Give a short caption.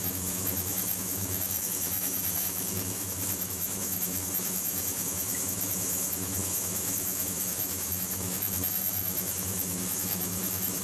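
Ultrasonic tank running with its liquid circulation on: a steady electrical hum of several evenly spaced tones under a high hiss, with water churning at the circulation outlet.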